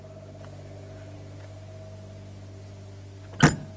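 A steady low hum of several pitched tones, then a single sharp bang near the end as a motorhome's metal storage compartment door is shut.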